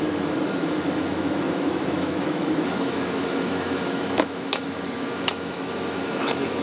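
Steady machine hum throughout. About halfway through come a few sharp clicks and knocks as live mud crabs are handled at a metal hanging scale pan.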